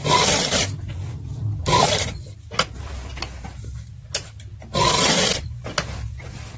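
Cloth rustling in a few short, faint bursts as it is folded and handled by hand, with a couple of small clicks in between.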